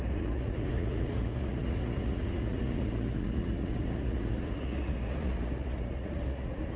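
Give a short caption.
Motorstar Easyride 150N's 150cc scooter engine running steadily under load on a steep uphill climb.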